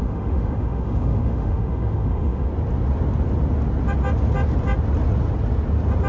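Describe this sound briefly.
Steady low rumble of a car's engine and tyres heard from inside the cabin.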